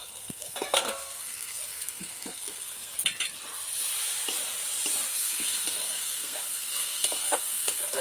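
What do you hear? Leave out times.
Vegetable filling sizzling in a karai as a steel spatula stirs and scrapes it, with a few sharp metal clinks.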